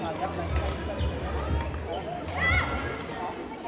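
Badminton hall din: overlapping voices from around the courts over a low rumble, with a short, loud, high squeak about two and a half seconds in.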